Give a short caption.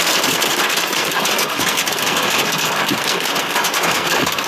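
Hailstones pelting a vehicle's windshield and body, heard from inside the cab: a dense, steady clatter made of countless small sharp hits.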